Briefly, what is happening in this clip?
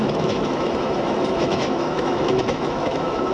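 A 7¼ inch gauge miniature mining locomotive running along the track: a steady drive whine with wheels clicking over the rail joints.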